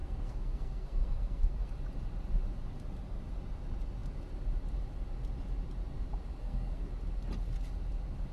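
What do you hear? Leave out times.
Jeep's engine and road noise heard from inside the cabin, a steady low rumble while creeping along in slow traffic.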